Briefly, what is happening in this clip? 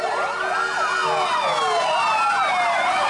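Sirens on several fire trucks sounding at once as the trucks pass.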